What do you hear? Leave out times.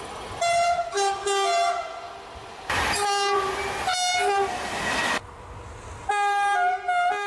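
Train horns sounding a rapid series of short, loud blasts, some stepping between two notes.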